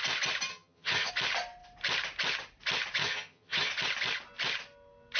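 Heckler & Koch 416C airsoft electric rifle firing BBs in about seven short bursts of several rapid shots each, with brief pauses between, feeding properly from an Ares 140-round mid-cap magazine.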